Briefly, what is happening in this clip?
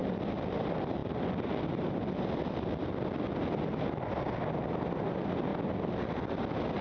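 Steady rush of freefall wind buffeting a helmet-mounted camera's microphone during wingsuit flight.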